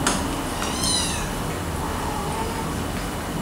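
Siamese kitten mewing: two high, falling mews, one about a second in and another near the end, with a light click shortly after the start.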